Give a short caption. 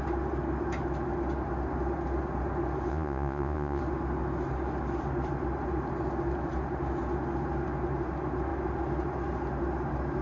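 Steady cabin noise inside a Boeing 737-800 during its descent: a constant rush of airflow over the fuselage and a steady low hum from its CFM56-7B turbofan engines, with a few faint ticks.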